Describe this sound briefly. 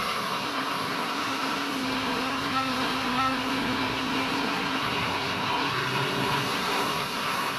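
Pressure washer running steadily, a constant motor hum under the hiss of its water jet spraying across an air-conditioner's aluminium coil fins.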